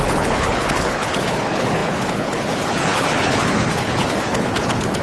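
Surf washing in over a rocky shore: a steady hiss of foaming water, with a few faint ticks and splashes.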